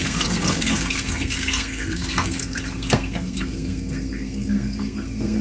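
Cloudy rinse water pouring off washed rice from a metal pot into a stainless steel sink, fading to a trickle and drips. A faint steady hum runs underneath, with one sharp click a little past two and a half seconds in.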